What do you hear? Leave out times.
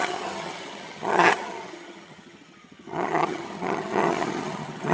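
Mercedes SLS AMG's 6.2-litre V8 revved hard while standing: a long series of sharp throttle blips, each falling away quickly.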